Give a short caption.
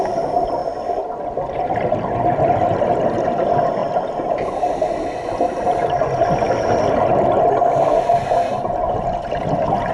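Muffled underwater sound heard through a camera's waterproof housing.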